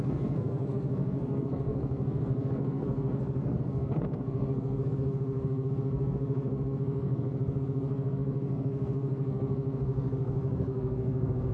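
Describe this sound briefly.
Snowmobile engine running at a steady cruising speed.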